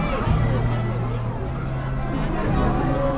Cologne, Siebachstr., Deutschland - Veedels-Zoch Nippes / carnival parade
Carnivals parade in Cologne-Nippes with the carnival associations and the schools of the quarter: a parade of floats and marching bands, people lining the streets shouting for "kammelle" (sweets) and "strüssjer" (flowers), that are thrown from the floats.
Cologne, Germany, 4 March 2014, 15:20